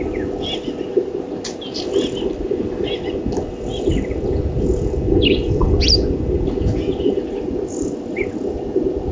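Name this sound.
bird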